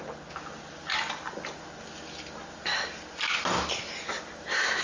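Drinking from a glass of iced tea: short sips, swallows and ice clinks, then the glass set down on a table with a sharp knock about three and a half seconds in.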